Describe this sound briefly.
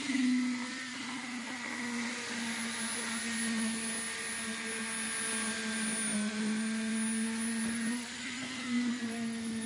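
Concrete needle vibrator running in freshly poured roof-slab concrete, giving a steady high-pitched hum that wavers briefly a few times.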